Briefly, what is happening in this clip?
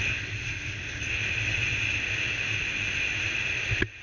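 Honda CBR125 single-cylinder motorcycle engine and wind rush heard while riding along, a steady noisy drone.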